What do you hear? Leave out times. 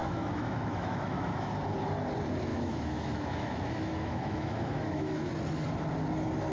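A field of street stock dirt-track race cars running at racing speed. Many engines overlap, their pitch rising and falling again and again as the cars accelerate and lift around the oval.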